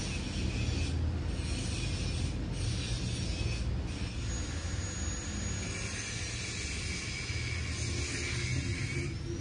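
TIG welding arc on 1 mm stainless steel, run from a stick-welding machine, hissing steadily. The hiss dips briefly about every second and a half in the first half, and a faint high whine glides up and down in the second half.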